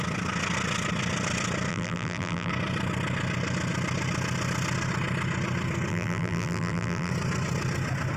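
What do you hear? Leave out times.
Diesel locomotive running steadily as it hauls a passenger train past.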